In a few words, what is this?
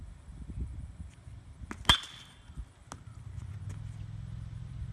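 baseball bat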